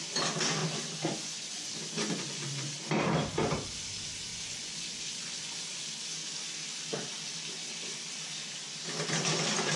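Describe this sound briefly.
Washing up at a stainless steel sink: a tap running steadily, with bouts of dishes, a wooden cutting board and cutlery clattering and knocking against the steel.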